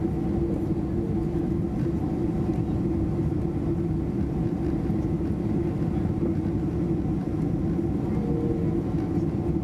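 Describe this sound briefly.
Steady cabin noise inside a Boeing 767-300ER on approach with flaps extended: an even low hum of engines and airflow with no breaks.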